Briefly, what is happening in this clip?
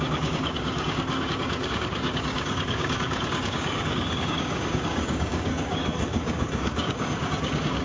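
Motor-driven sugarcane juicer running steadily, its steel rollers and gears crushing cane stalks fed through by hand, with a fast, even mechanical rattle.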